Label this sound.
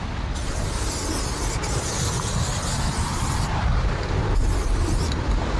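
spray can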